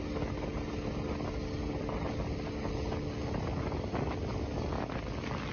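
A speedboat's outboard motor runs at speed with a steady drone. Water rushes along the hull and wind blows over it.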